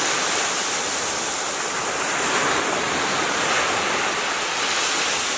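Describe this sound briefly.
Small sea waves breaking and washing up a sandy beach.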